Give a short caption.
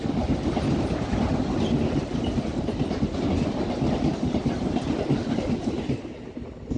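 Freight train of car-carrier wagons behind electric locomotive E.483 302 passing at speed.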